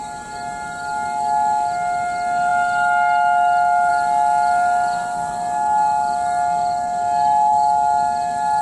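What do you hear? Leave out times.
Federal Signal outdoor tornado warning sirens sounding a steady, two-pitch tone during a siren test, several heard together across town.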